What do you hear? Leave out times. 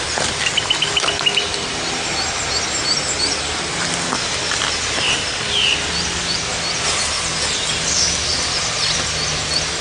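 Outdoor ambience of small birds chirping and singing in short repeated phrases over a steady low background noise, with a few sharp clicks.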